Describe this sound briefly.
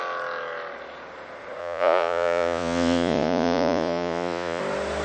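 A run of tuned BMW M cars accelerating hard: a Manhart-tuned M3 F80's twin-turbo straight-six and an M3 E92's V8 on an iPE exhaust, each engine note climbing in pitch and dropping back at each upshift. Several loud separate pulls follow one another.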